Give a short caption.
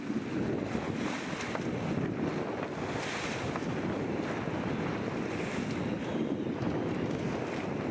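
Strong wind on the microphone and waves rushing past the hull of a sailboat under sail in rough water.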